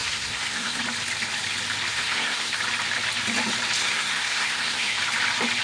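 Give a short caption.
Chicken drumsticks frying in hot oil in a pan, a steady sizzle, with a few short taps and scrapes of a spatula against the pan as the pieces are pushed and turned.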